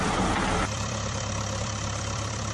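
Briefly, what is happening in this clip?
A truck engine running steadily.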